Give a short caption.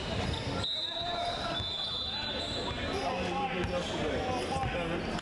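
Basketball game in a gymnasium hall: crowd and players shouting and talking over each other, with a basketball bouncing on the hardwood floor.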